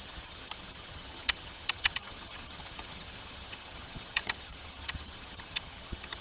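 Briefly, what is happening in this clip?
Rain falling on a trail camera.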